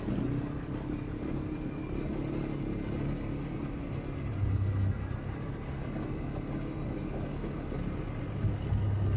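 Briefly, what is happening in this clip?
CF-Moto 450 ATV engine running under way, its low note rising and falling with the throttle.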